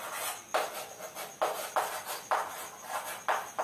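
Chalk writing on a chalkboard: a string of scratchy chalk strokes and taps, the sharpest about once a second.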